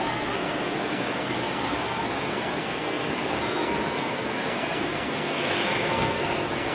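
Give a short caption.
Ammonia refrigeration plant machinery running: a steady, unbroken rushing drone with a thin high whine held over it.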